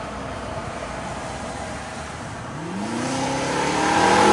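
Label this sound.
car engine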